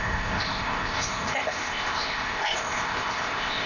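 A bluetick coonhound giving two short, high whimpers over steady outdoor background noise. The second whimper is the louder.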